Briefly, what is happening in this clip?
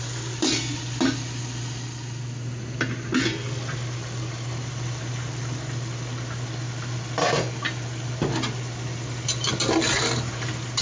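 A metal utensil stirring chicken and potato chunks in a stainless steel pot, scraping and clanking against the pot in irregular strokes.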